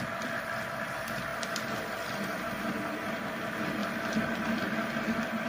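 HO scale model freight train rolling past, a faint steady hum with a few light clicks in the first two seconds.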